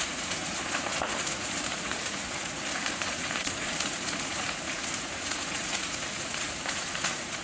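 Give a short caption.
Rainforest undergrowth on fire: a steady hiss with constant crackling and sharp pops from the burning vegetation.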